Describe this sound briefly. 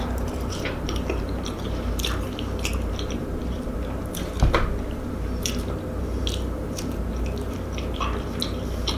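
Close-miked chewing of French fries dipped in ketchup.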